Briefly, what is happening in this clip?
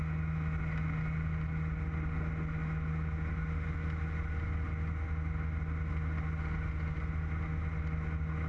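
Motorboat engine running at a steady speed, a constant low drone.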